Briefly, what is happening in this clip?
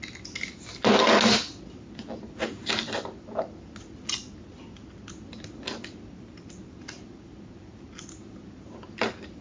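Small hex driver turning screws in a 3D-printed RC car wing mount, with scattered light clicks and rattles of the plastic parts being handled.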